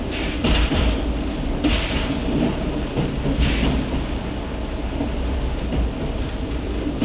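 NOHAB 100 series diesel railcar running along the line: a steady low rumble from engine and wheels, a knock about half a second in, and a few short hissing swells.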